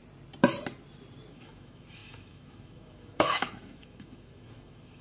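Metal spoon clanking against a metal cooking pot twice, about three seconds apart, as food is scooped and stirred.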